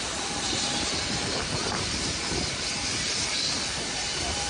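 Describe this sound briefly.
Jet airliner noise on an airport apron.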